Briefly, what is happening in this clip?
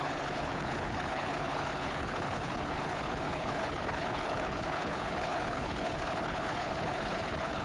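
Zündapp KS 750 sidecar motorcycle's flat-twin engine running steadily at full throttle at road speed under a full load, with heavy wind noise on the microphone.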